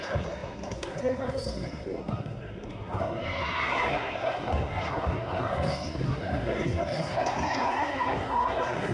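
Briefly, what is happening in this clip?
A basketball dribbling and bouncing on a hardwood gym floor, under steady shouting and chatter from players, coaches and spectators, all echoing in a large gym.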